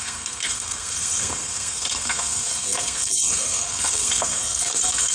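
Chunks of kampung chicken sizzling as they fry in a metal pot, stirred by hand with a wooden spatula that knocks against the pot a few times. This is the browning stage, before the water goes in.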